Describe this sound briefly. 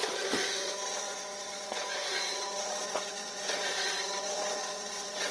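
Small electric gear motor of a motion-activated plastic owl bird scarer whirring as it flaps the wings.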